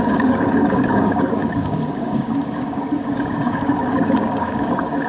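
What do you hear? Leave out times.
Muffled underwater sound through a camera's waterproof housing.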